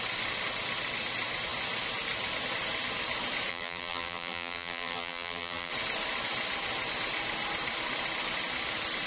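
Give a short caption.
Band sawmill blade cutting lengthwise through a mahogany beam, the saw running at a steady, even level with no pauses.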